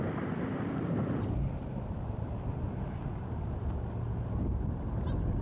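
Steady low outdoor rumble. A higher hiss over it cuts off abruptly about a second in, leaving only the low rumble.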